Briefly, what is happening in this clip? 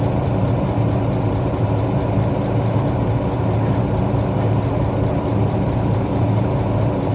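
A route bus's diesel engine heard from inside the passenger cabin, running at a steady, unchanging speed with a low hum.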